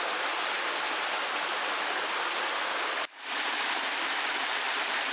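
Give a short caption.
Shallow stream running over stones: a steady rush of flowing water.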